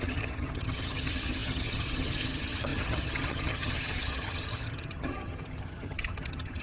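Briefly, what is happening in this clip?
Mountain bike freehub buzzing while the rider coasts, over a steady low rumble of tyres and wind.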